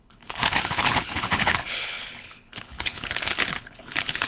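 Crinkly crackling of a foil potato-chip bag being handled, followed by potato chips crunching as they are chewed.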